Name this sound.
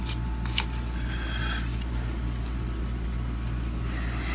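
paintbrush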